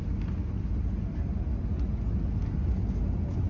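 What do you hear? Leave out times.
Cabin noise of an Airbus A380 landing.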